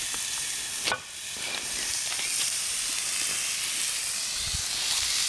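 Vegetables sizzling in a plough-disc pan (disco) over a wood fire: a steady frying hiss, with one short click about a second in.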